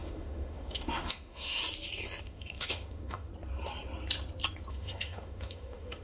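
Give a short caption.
Two people biting and chewing chicken curry and rice, with many short clicking and crunching mouth sounds, over a steady low hum.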